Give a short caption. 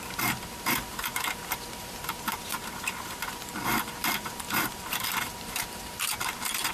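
Hacksaw blade and small hand file scraping along the square threads of a steel C-clamp screw, clearing torch scale, burrs and excess silver solder.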